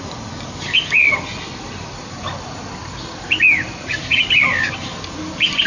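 Red-whiskered bulbul singing: four short bursts of quick, whistled notes that sweep up and down, spaced a second or two apart.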